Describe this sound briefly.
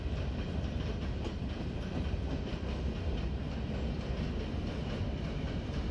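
Freight train of covered hopper cars rolling past close by, the loud, steady noise of its steel wheels running on the rails.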